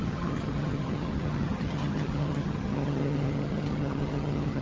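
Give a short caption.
Steady road noise of a moving car heard from inside: tyre rumble and engine hum with no breaks.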